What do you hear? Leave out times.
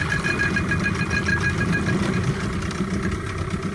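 Boat's outboard motor idling steadily.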